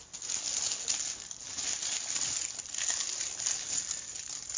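Plastic bubble wrap crinkling and crackling unevenly as it is pulled off by hand.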